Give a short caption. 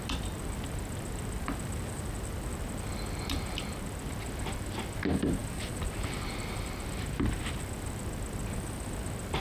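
Small clicks and taps of metal pliers and a KJW KC-02 trigger housing being handled on a chipboard bench.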